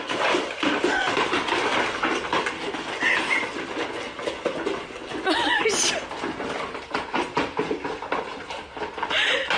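Puppies eating dry kibble from plastic bowls on a tile floor: a dense clatter of crunching, clicking claws and bowls knocking. A couple of short, higher-pitched cries stand out about six seconds in and near the end.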